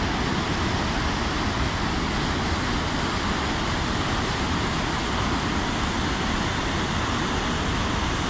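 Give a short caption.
Steady rush of a waterfall cascading down a rocky mountain gorge.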